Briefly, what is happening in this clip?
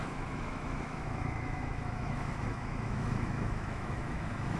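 Royal Enfield Himalayan 450's single-cylinder engine running steadily while riding, under an even rush of wind and road noise.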